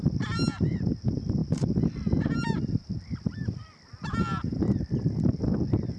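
A large waterbird giving four loud calls, evenly spaced about two seconds apart, with softer calls from other birds in between, over a steady low rumble and a constant high hiss.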